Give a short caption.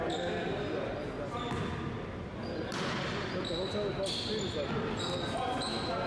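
Basketball bouncing on a hardwood court, repeated sharp bounces with short high squeaks, echoing in a large gym.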